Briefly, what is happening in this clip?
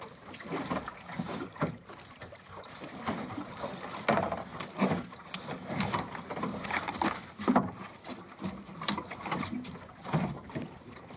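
Water slapping and splashing irregularly against the plywood hull of a Goat Island sailing skiff under way, with a few louder slaps.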